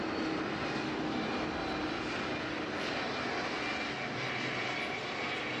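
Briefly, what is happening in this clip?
Airbus A310-325 airliner's twin Pratt & Whitney turbofans passing low overhead on final approach with gear down.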